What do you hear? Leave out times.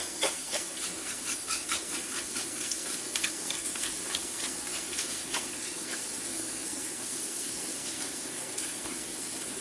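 Metal fish scaler scraping the scales off a red sea bream in runs of quick strokes, under a steady spray of running water.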